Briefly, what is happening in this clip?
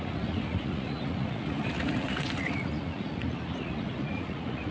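Outdoor ambience.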